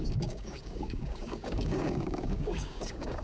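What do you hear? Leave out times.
Water slapping and sloshing against the hull of a drifting jet ski, with irregular knocks and a low rumble.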